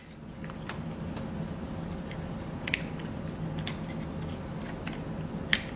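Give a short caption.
Hard plastic clicks and snaps from a toy's AA battery box being handled and its cover worked off: a few scattered sharp clicks.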